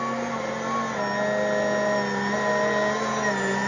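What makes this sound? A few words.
forklift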